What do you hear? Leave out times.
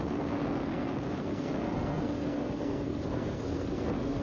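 2008 Yamaha R6 inline-four with an Akrapovic exhaust cruising at a steady, nearly constant engine speed, under heavy wind rush on the helmet microphone.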